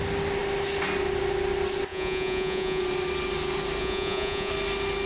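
CNC router's spindle running with a steady high whine, machining a wood-grain cabinet panel, over the hiss of its dust extraction. The sound cuts off suddenly near the end.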